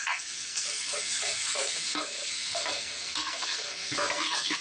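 Minced garlic frying in melted butter in a hot wok, sizzling steadily. A metal utensil scrapes and knocks against the wok several times as the garlic is stirred.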